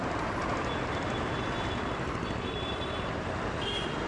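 Steady road traffic noise from passing motorbikes, scooters and cars, heard close up from a stationary motorcycle, with a brief high tone about four seconds in.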